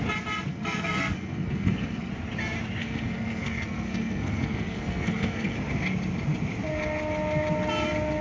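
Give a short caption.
Steady running noise of a passenger train heard from its carriage window, with road vehicle horns honking in short blasts.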